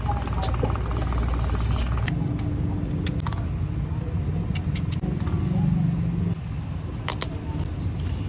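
Small knife slicing eggplant over a metal wok: a few sharp clicks, the loudest about seven seconds in, over a steady low background rumble.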